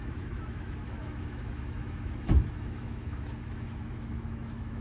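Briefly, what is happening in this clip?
Steady low hum of a running vehicle engine.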